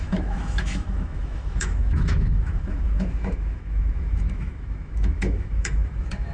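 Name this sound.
hand tools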